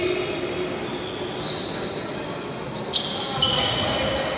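A basketball dribbled on a gym floor during play, with short high squeaks over the steady noise of a large echoing hall.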